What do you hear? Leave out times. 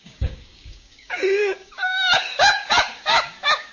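A man coughing and gagging over a sink, choking on a mouthful of dry ground cinnamon.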